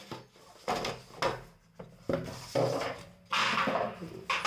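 Plastic charging case of Jabra Elite 65t earbuds being handled: its lid is opened and an earbud is taken out, giving a series of about six sharp clicks and knocks.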